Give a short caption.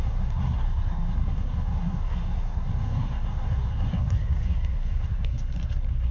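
A truck's engine running with a steady low rumble.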